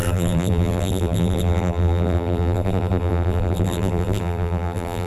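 Cabin noise inside a moving Olectra K9 electric bus: a steady low road and tyre rumble with no engine note, a little louder for the first second and a half, with light rattles.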